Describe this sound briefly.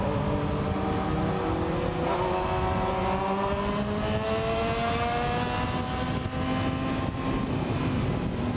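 Yamaha FZ6's 600 cc inline-four engine heard from the rider's seat at highway speed. The engine note rises and falls as the bike accelerates and eases off in traffic.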